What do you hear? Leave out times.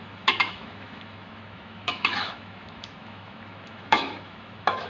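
A metal spatula stirs and scrapes chicken offal around a wide metal wok, making about a dozen sharp scrapes at uneven intervals over a steady sizzle. The braising liquid is being cooked down until nearly dry.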